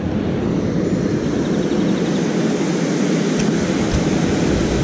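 Steady low rushing rumble of water pouring through a concrete spillway.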